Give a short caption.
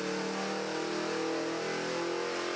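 Ford 427 Windsor stroker V8 running on an engine dynamometer.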